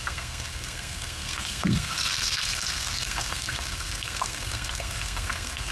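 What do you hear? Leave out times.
Batter-coated crown daisy sprigs frying in hot oil in a pan.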